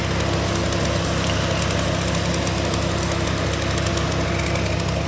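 An engine running steadily at a constant pitch, with no change in speed.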